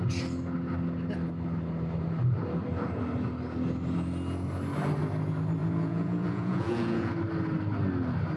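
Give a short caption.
Turbocharged VR6 engine of a VW Golf Mk3 heard from inside the cabin, pulling under load at motorway speed.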